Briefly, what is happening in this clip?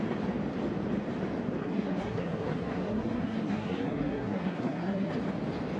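Freight train cars rolling past at close range: a steady rumble of wheels on rail with clickety-clack from the rail joints.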